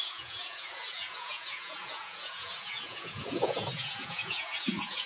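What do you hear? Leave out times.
Wild birds chirping and twittering continuously in the background, many short quick calls overlapping.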